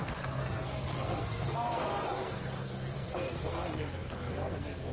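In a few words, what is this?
robot motors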